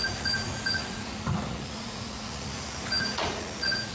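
Race timing system giving short, clipped high beeps in quick groups as cars cross the lap-counting line, with a dull thump about one and a half seconds in and a sharp knock a little over three seconds in, over a steady low hum.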